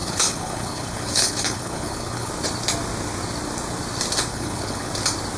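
Knife paring the cut end of a river cane shaft: a handful of short, sharp scraping cuts, scattered about once a second, over a low steady hum.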